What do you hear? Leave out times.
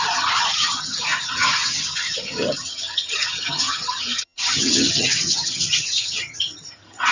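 Kitchen tap running and water sloshing as rice is rinsed in a pressure cooker pot, with rinse water poured off into the steel sink.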